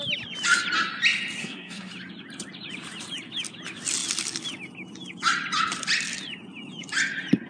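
Young chicks peeping again and again in short, falling chirps. A few short bursts of rustling noise come and go, and a single sharp click sounds near the end.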